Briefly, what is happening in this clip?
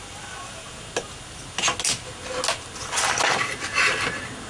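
Light handling noises on a workbench: short clicks, taps and rustles from cut card pieces, a utility knife and a steel ruler being picked up and set down.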